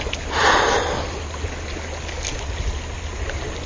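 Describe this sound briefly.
Shallow creek running over a riffle, under a steady low rumble of wind on the microphone.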